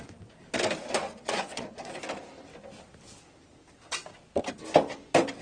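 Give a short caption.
Thin plastic insulating sheets being handled and set in place inside a metal battery box.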